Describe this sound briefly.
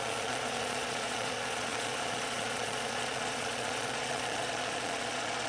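Small alcohol-fuelled model-boat engine running steadily at an even speed, driving the boat's shaft generator.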